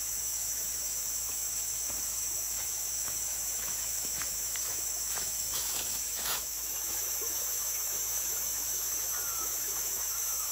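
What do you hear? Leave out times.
Steady, high-pitched chorus of rainforest insects droning without a break.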